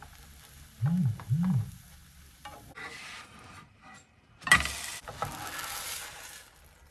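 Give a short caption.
Butter and blueberry pancake batter sizzling faintly in a nonstick frying pan, with a few sharp knocks and scrapes of a plastic spatula against the pan.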